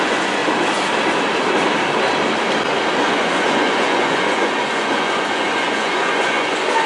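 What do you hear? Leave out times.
Freight train cars rolling past in a steady, loud clatter of steel wheels on rail.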